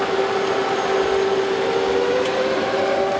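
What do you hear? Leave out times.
A steady electric hum carrying sustained tones.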